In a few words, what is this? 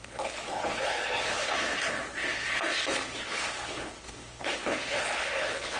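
liquid sloshing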